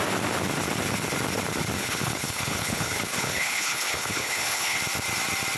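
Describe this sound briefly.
Large vertical band saw running with a steady high whine, its blade ripping through a thick timber slab fed by hand.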